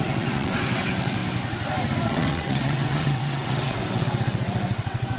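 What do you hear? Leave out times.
A motor vehicle engine running steadily at low revs.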